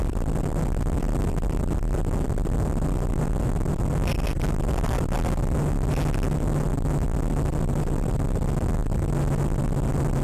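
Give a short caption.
Turbocharged 3.4-litre flat-six of a Porsche 911 running under way, heard from inside the cabin.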